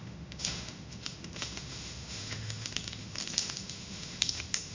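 A chocolate bar wrapper being crinkled and torn: a run of irregular sharp crackles.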